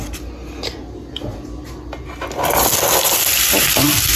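A few faint clicks, then, nearly three seconds in, a sudden sizzle of hot frying oil that keeps going, as sliced carrots, bell pepper and onion slide off a plastic cutting board into the pan.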